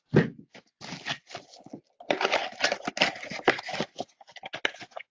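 Plastic shrink wrap being slit and torn off a Topps Finest trading card box. It crinkles and crackles in quick flurries of short, sharp snaps, busiest in the second half.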